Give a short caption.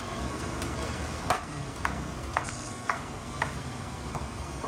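Busy street ambience with steady traffic noise.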